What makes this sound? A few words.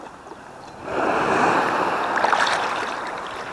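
water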